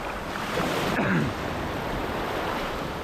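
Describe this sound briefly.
Small beach surf washing and breaking around the camera in shallow water, with wind buffeting the microphone.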